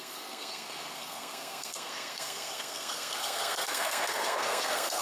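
Outdoor background with a passing vehicle's engine noise that grows louder in the second half and peaks near the end, with a few sharp high clicks scattered through it.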